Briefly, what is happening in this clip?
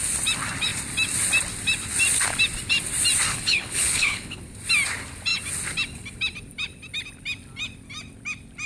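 Black-winged stilts calling.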